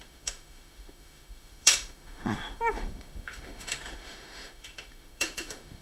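A thin metal plate and a circuit board being handled and set down on a table: scattered light clicks and knocks, the sharpest about two seconds in. There is also a short pitched sound a little before three seconds.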